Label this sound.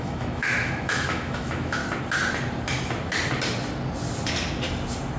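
bike repair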